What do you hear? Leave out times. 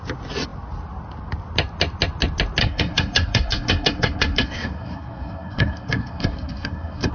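Kitchen knife chopping cucumber on a wooden cutting board.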